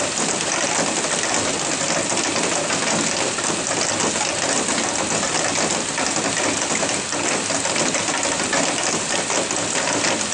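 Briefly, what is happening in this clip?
Heavy rain falling steadily: a dense hiss made of countless small drop impacts, with no let-up.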